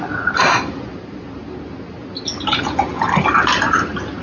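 Two sharp clinks of glassware within the first second, then a drink being poured into a glass of ice for about two seconds.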